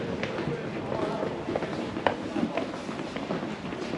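Indistinct talk from a small group of people, with a few sharp footsteps on stadium steps; one sharp click a little past halfway is the loudest sound.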